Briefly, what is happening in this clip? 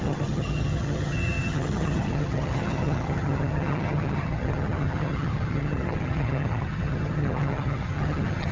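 Wind noise on the microphone of a moving bicycle, with road traffic going by.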